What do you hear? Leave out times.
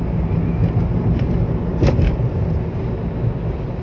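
Cabin of a car driving through a sandstorm: a steady low rumble of road and engine with wind noise.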